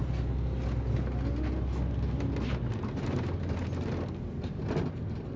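City bus in motion, heard from inside on the upper deck. There is a low engine hum, with tyre and road noise and the light rattling of the bus body. The deepest part of the engine note drops away about two and a half seconds in, and there is a sharp click just after the start.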